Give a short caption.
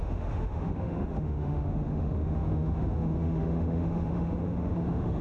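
TVS Apache RR 310's single-cylinder 313 cc liquid-cooled engine running under way, heard from on the bike with heavy wind rush on the microphone.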